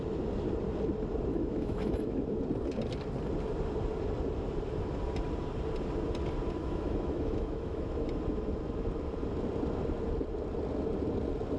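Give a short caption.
Mack Granite plow truck's diesel engine running steadily while its front plow and wing push snow, a continuous loud rumble with a faint steady whine above it.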